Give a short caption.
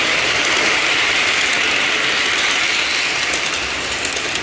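HO scale model trains rolling past on the track: a steady rattle with fast clicking of the wheels.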